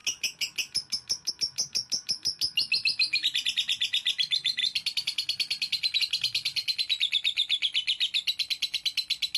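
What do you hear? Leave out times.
Masked lovebird ngekek: one long, very fast chattering trill that runs on almost without pause.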